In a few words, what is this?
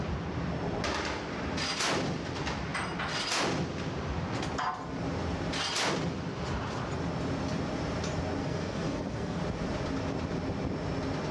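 naval gun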